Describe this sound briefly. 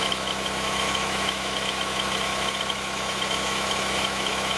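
Portable generator's engine running steadily at a constant speed, fed by wood gas from a charcoal gasifier with its gasoline supply turned off.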